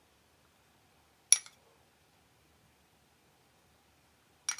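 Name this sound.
spoon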